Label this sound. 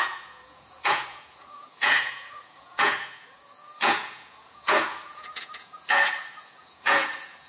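machete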